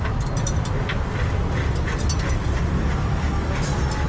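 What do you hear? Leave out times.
A steady low rumble, with scattered light metal clicks and taps as parts are handled at an open truck wheel hub.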